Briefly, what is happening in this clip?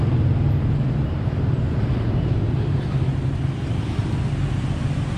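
Street traffic with motorbike engines running close by, an even low rumble.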